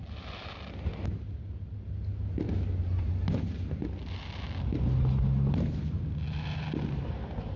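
Fireworks display: aerial shells bursting overhead in a string of sharp bangs, roughly one a second, over a continuous low rumble.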